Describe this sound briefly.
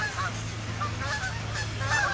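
A flock of Canada geese honking, with many short calls overlapping throughout.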